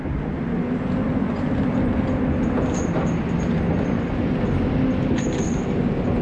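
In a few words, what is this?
skidder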